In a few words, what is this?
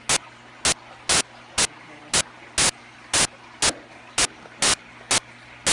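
clicks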